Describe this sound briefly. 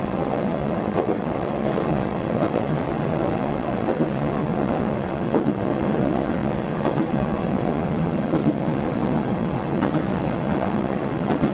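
Kanto Railway KiHa 350 diesel railcar running along the line, heard from inside its rear cab: steady running noise with the wheels clicking over rail joints.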